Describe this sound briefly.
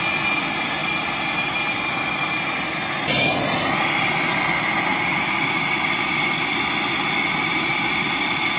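Handheld propane-cartridge torch burning with a steady hissing flame while brazing a copper refrigerant tube onto a refrigerator compressor.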